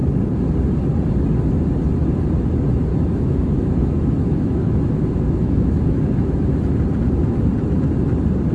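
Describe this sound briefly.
Steady low rumble inside the cabin of an Airbus A320 in flight: engine and airflow noise heard from a window seat over the wing.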